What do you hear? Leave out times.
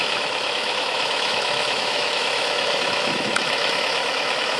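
Zetor 9641 tractor's four-cylinder diesel engine running steadily under load, pulling a four-furrow plough through the soil.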